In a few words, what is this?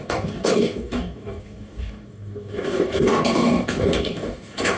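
dishes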